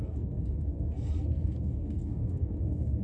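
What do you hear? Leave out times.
Steady low rumble of a Tokaido Line electric commuter train heard from inside the carriage as it moves slowly along the platform, pulling out of the station, with a few faint clicks and rattles over it.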